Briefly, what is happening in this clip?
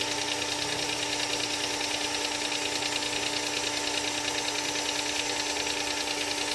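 Work Sharp WS3000 tool sharpener's electric motor running steadily, driving the 6000-grit sharpening belt, with a steady hum and a fast flutter.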